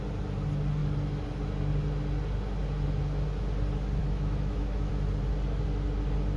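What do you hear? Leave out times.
Steady hum inside an MTR Q-Train metro car standing at a station, from its ventilation and onboard electrical equipment.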